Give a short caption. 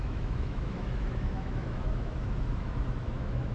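Steady, even ambience of a large airport terminal hall: a constant deep rumble under a soft hiss, with no distinct events.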